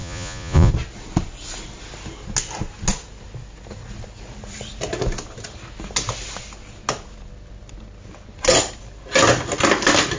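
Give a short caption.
A fingerboard clicking and clattering against a plastic toy ramp and a wooden tabletop, in irregular bursts of sharp knocks with quieter gaps between.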